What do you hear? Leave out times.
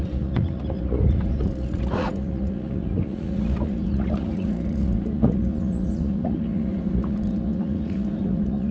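A boat motor humming steadily at one pitch over low wind and water rumble, with scattered light knocks and clicks from the deck.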